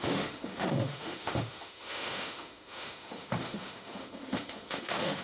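Corrugated cardboard box being pulled and torn apart by hand. It gives a string of sharp crackles and knocks from the flaps and panels, with a stretch of rough scraping and rustling in the middle.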